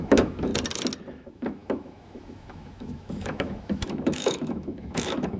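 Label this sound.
ratchet wrench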